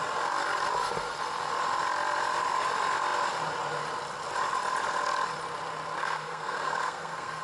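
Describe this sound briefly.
Dirt bike engine on the move, the throttle opening and easing off again and again, with the bike's rattle over the rough sandy track.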